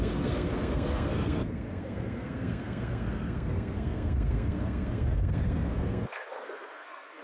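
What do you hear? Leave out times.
Outdoor city ambience: wind on the microphone over distant street traffic.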